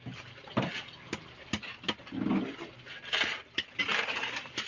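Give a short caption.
A hand-held metal tool chipping and scraping at the cement bedding around the base of a ceramic toilet bowl to break it loose for removal.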